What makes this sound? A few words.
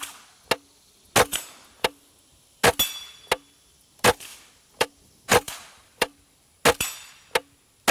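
rifle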